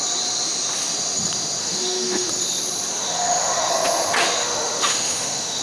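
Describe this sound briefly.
Steady high-pitched chorus of night insects in a lull between howler monkey roars.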